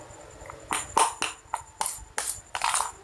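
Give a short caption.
Metal spoon stirring and scraping lumpy, curdled slime in a plastic bowl.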